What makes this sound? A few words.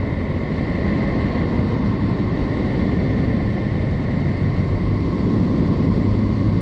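space sonification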